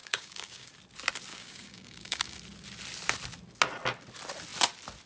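Plastic bubble wrap crinkling and tearing as it is pierced with a pen and peeled open from around a CD album, with a few sharp crackles, the loudest about three and a half and four and a half seconds in.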